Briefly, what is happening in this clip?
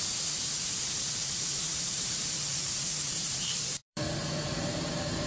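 12 mm end mill on a CNC vertical milling machine taking a full 27 mm-deep, 5 mm-wide side cut in steel: a loud steady hiss with a thin high whine that comes and goes.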